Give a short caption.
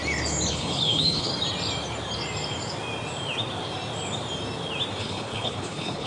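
Many small songbirds chirping and twittering, with short high calls overlapping throughout, over a steady outdoor background hiss.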